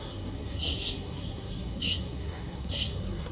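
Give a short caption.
Birds chirping.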